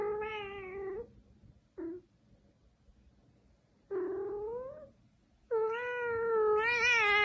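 Cat meowing: three drawn-out meows and a short chirp-like one. The second meow rises in pitch at its end, and the last is the longest and loudest, with a wavering pitch.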